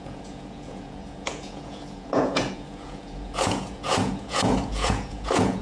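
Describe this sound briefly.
Kitchen knife chopping carrots on a cutting board.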